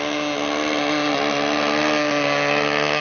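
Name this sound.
model boat engine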